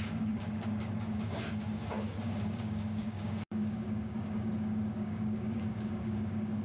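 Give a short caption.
Steady low hum of kitchen equipment throughout.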